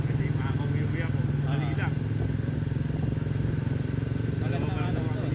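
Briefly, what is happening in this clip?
Motorcycle engines running at low road speed in traffic: a steady engine drone from a scooter riding close behind a motorcycle-sidecar tricycle.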